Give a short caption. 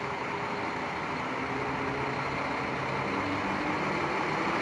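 Large coach bus engine running as the bus is manoeuvred at low speed.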